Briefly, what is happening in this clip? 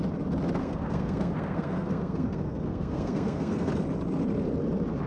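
Steady wind noise on an action camera's microphone over a continuous low rumble, swelling and easing a little without stopping.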